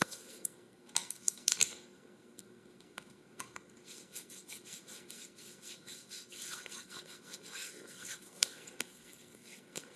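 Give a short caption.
Hands rubbing moisturizing cream into the skin close to the microphone, a soft rustle with many small sticky crackles and clicks.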